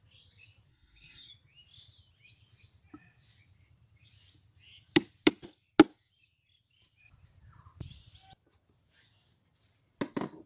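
Three sharp wooden knocks about four and a half to five and a half seconds in: a short bamboo tube struck down on a wooden board. A shorter clatter of knocks comes near the end, with small birds chirping in the background throughout.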